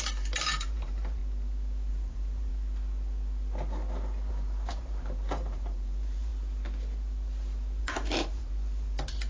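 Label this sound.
toy dishes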